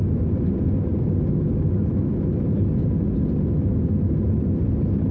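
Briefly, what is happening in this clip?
Airbus A320 engines and airflow heard inside the cabin during the climb after takeoff: a loud, steady, low-pitched noise that does not change, with a faint steady whine above it.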